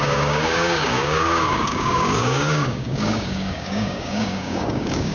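Formula SAE race car engine revving up and down as the car is driven through turns, its pitch rising and falling again and again. The revs settle into smaller, quicker swings near the end.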